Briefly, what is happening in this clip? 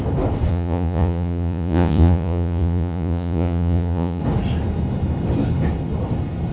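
Meitetsu electric commuter train running, heard from inside the carriage.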